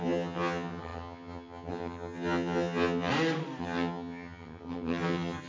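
Dirt bike engine revved in repeated short blips, its pitch rising and falling with each twist of the throttle, heard through a phone's microphone.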